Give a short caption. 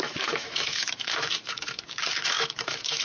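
Clear plastic stamp case being opened and a sheet of clear stamps on its plastic backing handled.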